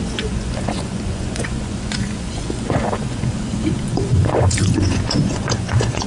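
Drinking cola from a plastic bottle: swallowing and small wet mouth clicks. Quiet at first, with more gulping and mouth noise from about two and a half seconds in.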